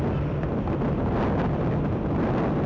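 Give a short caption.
Motorcycle riding through traffic on a wet road: loud, steady wind and road noise with the bike's engine humming underneath.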